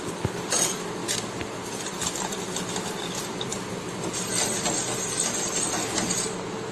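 Hibiscus petals simmering in water in a stainless steel pot, a ladle stirring and pouring the red liquid back in. A few light clinks of the ladle against the pot, one about half a second in and another near the end.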